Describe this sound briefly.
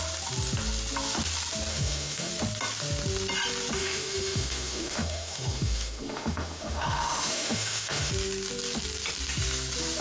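Chopped spring onions, onion and green beans sizzling as they fry in a frying pan, with a utensil stirring them.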